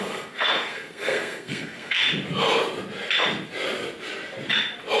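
Forceful breaths out in time with dumbbell ground-to-overhead reps, about one a second, mixed with light knocks and clinks of the metal dumbbells.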